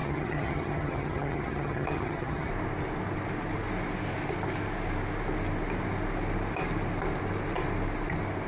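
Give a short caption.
Wooden spatula stirring brain pieces frying in masala in a nonstick pan, with a steady sizzle. Irregular sharp knocks come from the spatula striking the pan.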